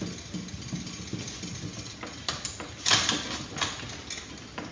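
Screwdriver working a screw out of a toaster's sheet-steel frame: faint scraping and small metallic clicks, with a louder cluster of clicks about three seconds in.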